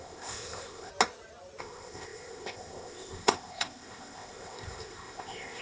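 Metal spatula clinking and scraping against a steel karahi as onions are stirred, giving about five sharp clicks at uneven intervals, the loudest about a second in.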